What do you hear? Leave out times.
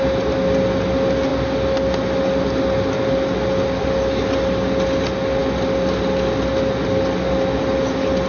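Cabin noise of a taxiing Embraer 190 airliner, heard from inside: a steady rumble of engines at idle and air-conditioning airflow.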